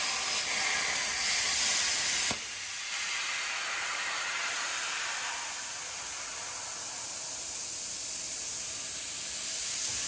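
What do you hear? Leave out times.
Air plasma cutting torch on a CNC gantry cutting steel plate, with a steady loud hiss of arc and air.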